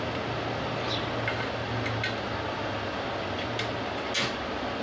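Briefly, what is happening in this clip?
Electric arc welding on a broken corner of a metal chair frame.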